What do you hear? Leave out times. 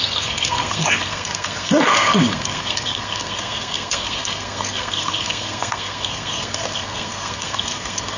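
Australian kelpie gnawing a lamb sparerib on the metal floor tray of a wire crate: scattered sharp clicks and crunches of teeth on bone.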